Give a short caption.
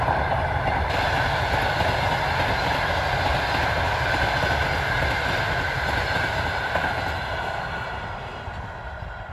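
EP2K electric locomotive and its long passenger train passing close at speed.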